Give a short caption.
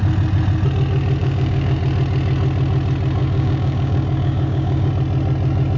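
Ram pickup's Cummins turbo-diesel inline-six idling, heard close at the tip of its aftermarket exhaust.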